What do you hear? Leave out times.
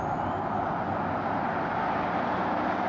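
Porsche Cayenne S driving at speed on a road: a steady rush of tyre and wind noise with no clear engine note.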